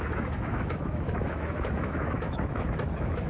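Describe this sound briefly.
Wind blowing on the microphone over a steady low rumble, with frequent crackling buffets.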